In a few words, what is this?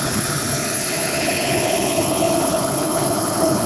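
model jet engine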